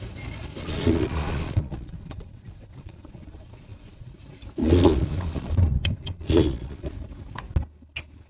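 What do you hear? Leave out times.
Close-miked eating sounds of a meal of pares with rice: chewing and light clicks of a spoon on the bowl.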